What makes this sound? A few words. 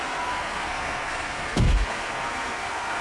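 thud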